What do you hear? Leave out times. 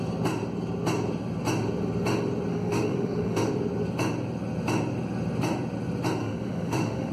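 Yezdi motorcycle's single-cylinder two-stroke engine running at a steady idle.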